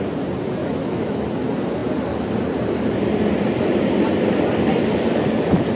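Steady, dense background noise of a busy indoor exhibition hall, with no distinct voices standing out. It swells slightly in the second half.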